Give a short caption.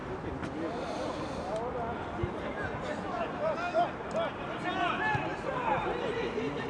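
Indistinct shouts and calls of players across an outdoor football pitch, with occasional thuds of the ball being kicked.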